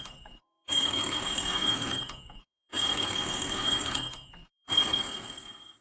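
Twin-bell alarm clock ringing in bursts of about a second and a half, each dying away, repeating every two seconds. It stops near the end.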